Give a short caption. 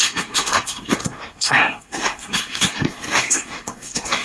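Close-up wet chewing and lip smacking while eating boiled beef large intestine with raw garlic cloves.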